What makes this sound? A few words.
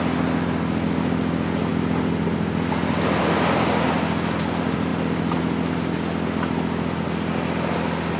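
waves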